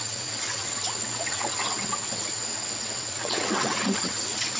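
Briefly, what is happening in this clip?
Shallow muddy water splashing and sloshing irregularly as hands grope through it along the bottom.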